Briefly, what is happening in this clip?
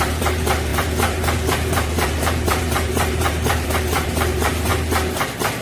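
Automatic walnut-cake packaging machine running.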